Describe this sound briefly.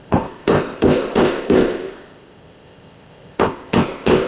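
Wooden mallet striking a chisel to chop out the waste between through-dovetail pins or tails, taking a shallow bite each time.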